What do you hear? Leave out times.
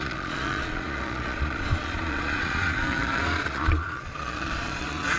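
Dirt bike engine running while riding a dirt trail, its revs repeatedly rising and falling as it accelerates and shifts gear, over a low wind rumble on the microphone and a few knocks from the bumpy track.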